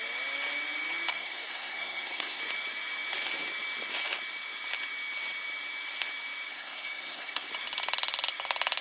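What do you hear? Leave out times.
Stick (arc) welding of a small fitting: the arc crackles and spits irregularly over a steady high whine.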